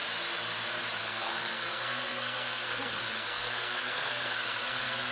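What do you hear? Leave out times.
Parrot AR.Drone 2.0 quadcopter hovering, its four motor-driven rotors giving a steady high whir with several held tones.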